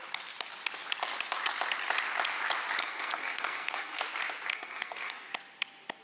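Applause from a small audience, the individual hand claps clearly separate, dying away near the end.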